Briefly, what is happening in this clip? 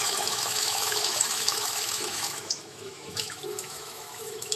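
Water running steadily.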